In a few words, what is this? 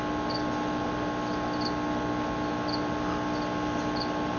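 machine hum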